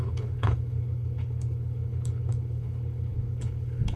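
Scattered clicks of a computer mouse over a steady low hum. The loudest clicks come about half a second in and near the end.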